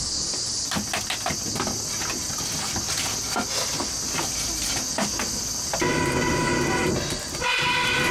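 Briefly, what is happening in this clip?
A steady cricket and insect chorus.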